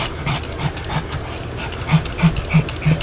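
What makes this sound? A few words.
dog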